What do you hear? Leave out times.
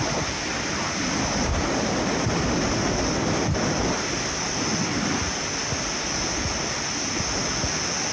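Wind in the cloud-forest canopy, with low gusts buffeting the microphone over a steady high-pitched hiss.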